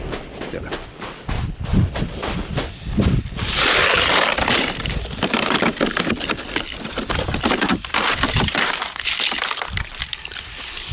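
Loose gravel crunching and clattering in irregular clicks and crackles as an RC truck is handled and moved about on a gravel pile, with a denser rush of gravel about three and a half seconds in.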